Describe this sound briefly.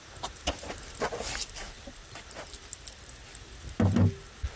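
Food preparation on a wooden table: scattered knocks and clatters of things set down on the boards.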